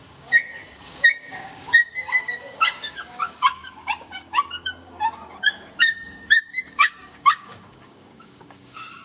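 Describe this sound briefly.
Several caged dogs barking and yelping.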